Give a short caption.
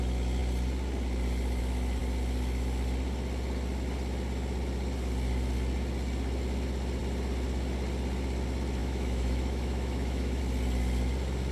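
Kubota L48 tractor-loader-backhoe's four-cylinder diesel engine running steadily while the backhoe digs at a stump.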